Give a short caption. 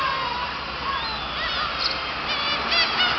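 A colony of black-tailed gulls calling, many repeated calls overlapping.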